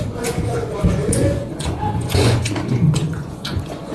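Eating by hand: wet chewing and mouth sounds, with small irregular clicks as fingers mix rice on a steel plate.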